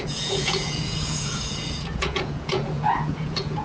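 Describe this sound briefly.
Socket wrench clicking in short, irregular clicks as a nut is tightened inside the steel vessel's agitator mounting opening, over a steady low hum.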